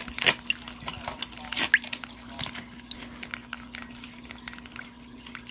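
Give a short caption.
Wooden stick stirring a runny slime mixture in a glass bowl.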